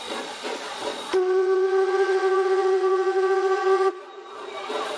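Steam whistle of the steam locomotive 475.179 'Šlechtična' sounding one steady blast of about three seconds, starting about a second in, with a hiss of steam around it.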